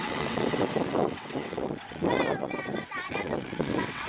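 A child's high-pitched excited voice, squealing and calling out twice about halfway through, over a steady rough noise.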